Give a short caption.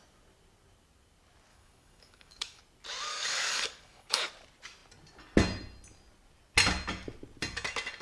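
Irregular knocks, clunks and rattles of a metal mobile-base bracket, its hardware and hand tools being handled against an OSB board, with no steady tool run.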